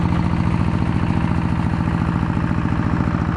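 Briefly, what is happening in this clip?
Quick G1000 two-wheel hand tractor's single-cylinder diesel engine running steadily as it works a flooded rice paddy.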